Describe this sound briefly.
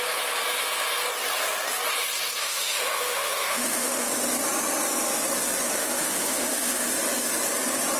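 Gas torch flames hissing steadily: a propane torch preheating the bearing hub for brazing.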